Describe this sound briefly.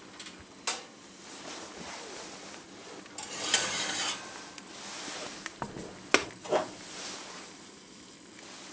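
Clinks and knocks of cookware being handled: a steel pan and a cup set down on a wooden board.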